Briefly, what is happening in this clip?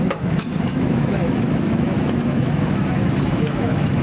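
An egg frying on a flat steel griddle, sizzling steadily, over a steady low drone of street traffic, with a few sharp clicks.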